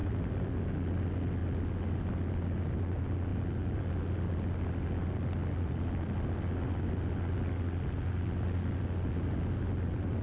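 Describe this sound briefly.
Robinson R22 helicopter in flight: loud, steady engine and rotor noise with a strong low hum, unchanging throughout.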